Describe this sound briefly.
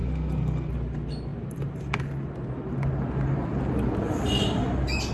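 Eating sounds: a person chewing instant noodles with small wet mouth noises, and a metal fork tapping and scraping a plastic tray.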